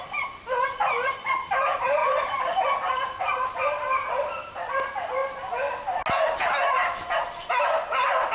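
A pack of beagles baying over and over, many short calls overlapping, as the hounds run a hare. The baying grows louder about two-thirds of the way through.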